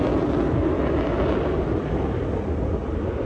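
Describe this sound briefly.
Loud, continuous rumbling jet noise from an F-35B Lightning II hovering in short-takeoff/vertical-landing mode, its engine and lift fan running together.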